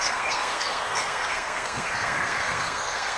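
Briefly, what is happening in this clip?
Small birds chirping in short, high calls over a steady background hiss.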